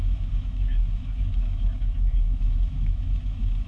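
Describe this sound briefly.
Steady low rumble of a fire brush truck's engine and road noise, heard from inside the cab while driving.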